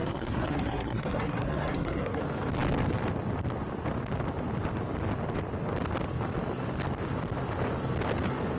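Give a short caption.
Wind buffeting the microphone over a motorcycle engine running steadily at road speed, with the rumble of passing traffic.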